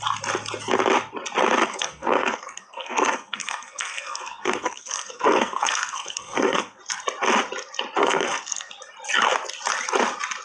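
Crunching and chewing of big mouthfuls of hard reshaped ice coated in matcha tea powder: crisp, irregular crunches, about one to two a second.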